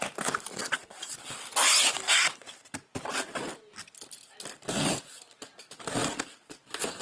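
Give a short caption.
Cardboard shipping case being handled and opened: cardboard scraping, rubbing and tearing in irregular bursts.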